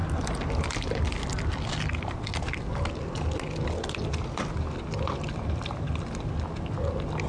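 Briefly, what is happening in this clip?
Dogs eating from stainless steel bowls: chewing and biting, with many scattered sharp clicks, over a steady low rumble.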